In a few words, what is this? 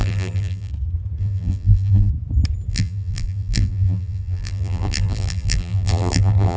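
camp stove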